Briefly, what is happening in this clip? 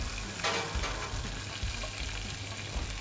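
Hot butter sizzling steadily in a frying pan after searing a beef fillet.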